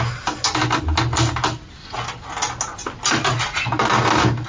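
Motherboard being pushed and seated into a PC case: irregular clicks, taps and light scrapes of the board and hands against the case and cables, easing off briefly about one and a half seconds in, then a denser run of clicks.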